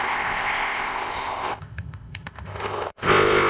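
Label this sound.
toy truck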